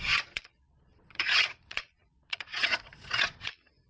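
Skimlite SnapLite push-button pool pole being worked: the aluminium sections slide through the lock housing with short scrapes, and several sharp clicks sound as the spring button snaps into the holes and locks the section.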